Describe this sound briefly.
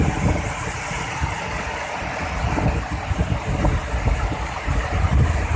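Steady rushing of a rocky river's white-water rapids, with wind buffeting the microphone in irregular low gusts.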